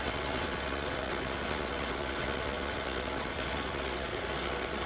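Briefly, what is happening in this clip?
Truck-mounted borewell drilling rig running, a loud, steady engine drone layered with many held pitched lines.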